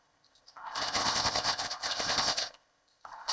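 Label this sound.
sewing machine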